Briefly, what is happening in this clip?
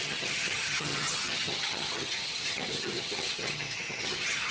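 Automatic printing and labeling line running: a steady hiss of machinery with frequent irregular clicks and knocks from its moving parts.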